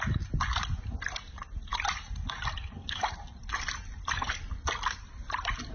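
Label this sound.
water splashing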